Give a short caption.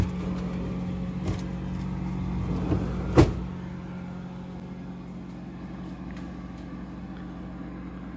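Steady low hum with a pitched drone from the Frigidaire Professional upright freezer running, an appliance pair the owner finds pretty noisy.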